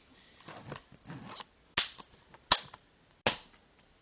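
Plastic DVD cases being handled: some soft rustling and shuffling, then three sharp snaps or clacks about three-quarters of a second apart in the second half.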